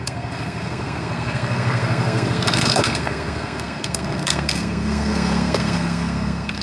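Light clicks and taps of a bare phone circuit board and its charger plug being handled on a rubber work mat, over a low droning hum that swells to its loudest in the middle and then eases off.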